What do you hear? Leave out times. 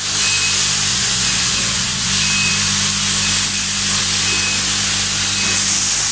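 Automatic fiber optic adapter assembly machinery running, with vibratory bowl feeders humming steadily under a strong hiss.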